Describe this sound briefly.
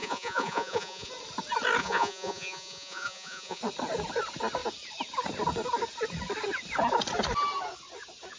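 Short animal calls, scattered among many clicks and knocks.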